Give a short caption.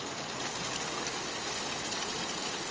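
Steady rush of a small waterfall pouring into a rocky pool.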